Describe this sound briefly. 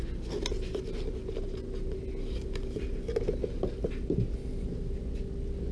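Handling clatter of tools and parts at a workbench.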